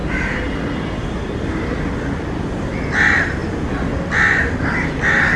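A bird calling repeatedly: short calls, faint at first, then about six louder ones in quick succession from about halfway through, over a steady low rumble.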